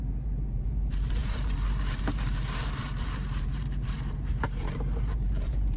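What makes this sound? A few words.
paper rustling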